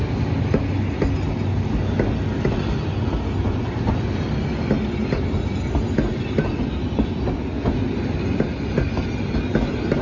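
Passenger train coaches rolling past close by: a steady rumble of wheels on the rails with repeated sharp clacks as the wheels cross rail joints.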